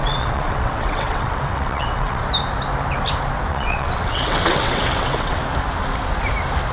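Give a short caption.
Steady wind rumble on the microphone, with small birds chirping again and again, and pond water sloshing as a person wades in and starts swimming.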